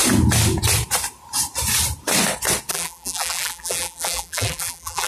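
A deck of tarot cards being shuffled by hand: a soft, steady run of card flicks and slaps, about four a second.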